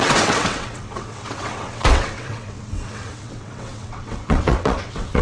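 Paper bedding rustling as it pours from a bag into a plastic bin cage, a single sharp knock about two seconds in, then a run of quick taps and rustles near the end as hands spread the bedding against the plastic.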